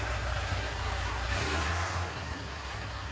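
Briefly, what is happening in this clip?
International 784 tractor's four-cylinder diesel engine running steadily.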